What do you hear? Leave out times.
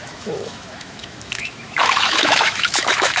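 Hands splashing and sloshing in shallow muddy water while digging out a mud hole.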